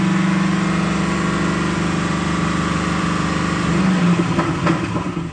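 Stock bimodal exhaust of a 2017 Chevrolet SS's 6.2-litre V8, heard at the left rear tailpipe with the valves open in Sport mode, held steady at about 2,000 rpm and reading in the 90s of dBA. Near the end the revs are let off and the sound drops back toward idle.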